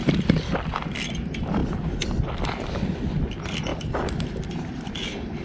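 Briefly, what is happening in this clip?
A Shimano Curado DC baitcasting reel being cranked on a lure retrieve, with ticking and knocking from the reel and rod handling over a steady rumble of wind on the microphone.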